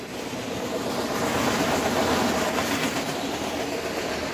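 Freight train's autorack cars rolling past: a steady rumble and rattle of steel wheels on the rails, growing louder toward the middle and easing off near the end.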